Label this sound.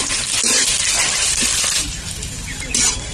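frying onions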